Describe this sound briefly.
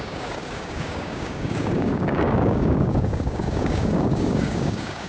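Wind rushing over the microphone mixed with the hiss and scrape of skis on packed snow during a downhill run.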